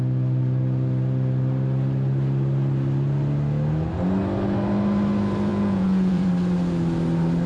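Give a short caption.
Yamaha GP1800R jet ski engine running at a steady low cruising note.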